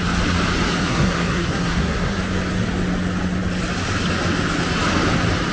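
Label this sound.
boat engine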